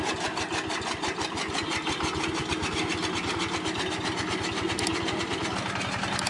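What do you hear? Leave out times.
Maize crusher running steadily while grinding dried maize.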